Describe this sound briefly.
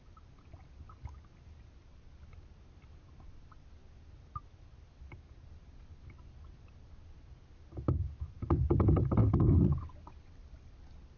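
Kayak paddling: a double-bladed paddle dipping and splashing beside the hull over a low steady rumble of water. The louder splashes come in bursts.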